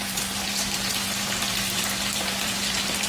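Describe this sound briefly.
Batter-coated chicken pieces deep-frying in hot oil: a steady sizzle full of small pops and crackles.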